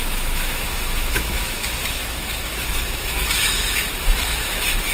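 Sportfishing boat underway: a steady low engine drone under a rushing hiss of wind and wake water, with a few faint knocks.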